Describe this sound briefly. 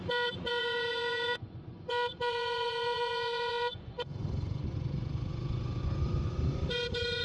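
Suzuki Gixxer motorcycle's stock and custom horns sounded together: several honks of varied length with the bike standing.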